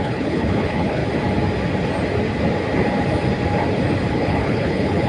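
Steady mechanical rumble of a running escalator, its moving steps and drive carrying on evenly, with a faint steady hum.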